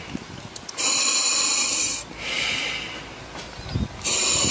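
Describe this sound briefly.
Breathing through a full-face gas mask.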